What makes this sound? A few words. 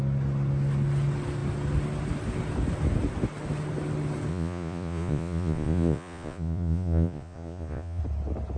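boat engine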